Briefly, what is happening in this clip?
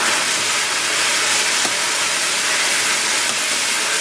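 Sliced meat and vegetables sizzling loudly in a hot frying pan while being stirred with a wooden spatula.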